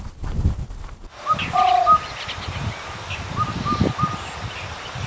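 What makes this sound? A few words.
bird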